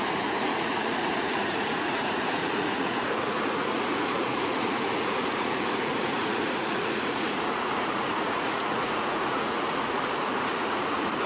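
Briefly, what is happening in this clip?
Water rushing steadily over a weir.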